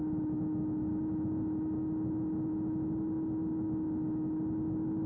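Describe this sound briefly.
Electric motor and propeller of a small FPV flying wing running at steady cruise throttle: a steady hum over a rush of air.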